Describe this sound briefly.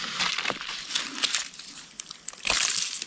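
Dry leaf litter crackling and rustling faintly as a gloved hand reaches in and picks a mushroom off the forest floor.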